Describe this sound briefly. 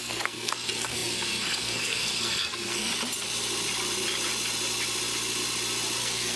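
Engine of a portable fire pump running at high revs.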